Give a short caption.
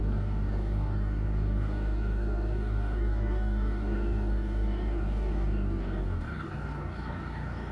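A motor vehicle's engine running steadily at low revs, its pitch stepping up and down a few times.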